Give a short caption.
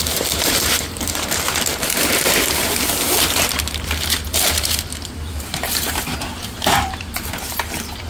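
Plastic grocery bags rustling and crinkling as they are handled, opened and set down, in irregular swishes and crackles.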